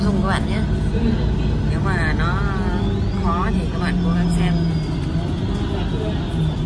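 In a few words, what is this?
bus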